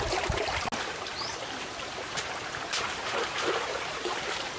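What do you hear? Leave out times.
Shallow stream running over rocks.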